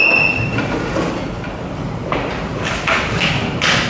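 A classroom chair scraping back across the floor with a short high squeal as someone stands up, followed by a few knocks and rustles of footsteps and papers at a desk.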